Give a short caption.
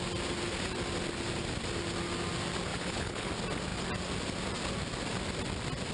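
Onboard sound of an open-cockpit race car at speed: the engine runs at a steady high note, shifting slightly in pitch now and then, under heavy wind rush on the microphone.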